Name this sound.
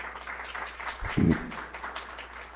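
applause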